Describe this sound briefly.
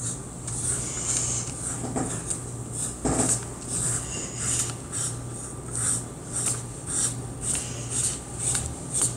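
Small paintbrush stroking paint back and forth across a painting board.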